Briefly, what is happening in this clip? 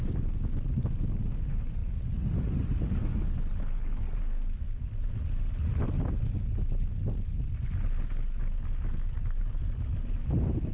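Wind buffeting the microphone of a camera on a mountain bike in motion, a steady low rumble, with scattered knocks and clatters from the bike running over rough trail.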